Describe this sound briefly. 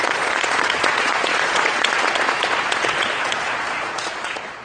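Audience applauding.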